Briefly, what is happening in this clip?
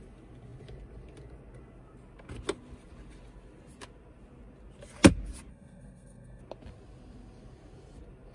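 Plastic centre-console lids and switches of a 2021 Hyundai Santa Fe being handled.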